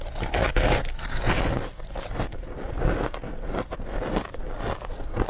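Close-miked crunching of hard ice frozen with passion fruit pulp, bitten off and chewed. It is a rapid run of sharp cracks, densest in the first half, then fewer and more scattered crunches.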